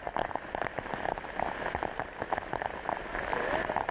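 Heavy rain falling steadily, with a dense, irregular patter of sharp drop hits close by.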